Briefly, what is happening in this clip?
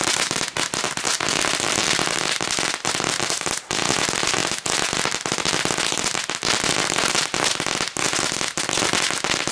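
Several Zena Knetterton XL crackling fountains (pressed 100 g crackling pellets) burning together, giving a dense, continuous crackle of tiny pops.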